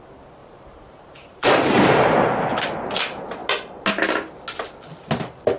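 A 1941 Mosin-Nagant bolt-action rifle in 7.62x54R fires one loud shot about one and a half seconds in, with a long ringing decay. It is followed by a run of sharp metallic clicks and clacks as the rifle is handled and set down on the wooden bench.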